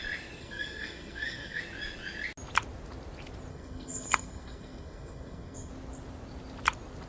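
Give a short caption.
Birds singing and calling in several short spliced stretches.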